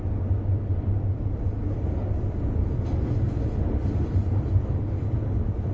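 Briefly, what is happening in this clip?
A Metro-Cammell M-Train subway car on the MTR Island Line is running at speed, heard from inside the car at the doors. It makes a loud, steady low rumble: the strong "thunder" noise this ageing car gives off in service.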